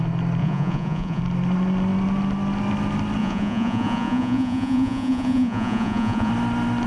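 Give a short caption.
2005 Kawasaki Ninja ZX-10R's inline-four running hard through a DanMoto racing exhaust, heard onboard with wind rush.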